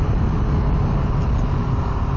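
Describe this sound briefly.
Steady, loud wind noise buffeting the microphone of a camera on a moving Kawasaki Ninja sport bike, with the motorcycle's engine running underneath.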